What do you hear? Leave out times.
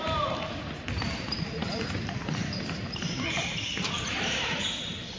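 Basketball dribbled on a hardwood gym floor, its bounces coming in runs of thumps, amid voices of players and spectators echoing in a large gym.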